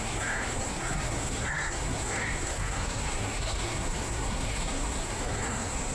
Seahorse Road, Kenia - Last day ambient
Early morning ambience at Sunset Villa porch in Seahorse Village, Kilifi, Kenya. Recorded with Zoom H5.
Coastal Kenya, Kenya, 4 April